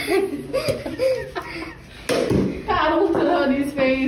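Indistinct voices and laughter, with a single sharp impact a little past halfway through, followed by a louder voice.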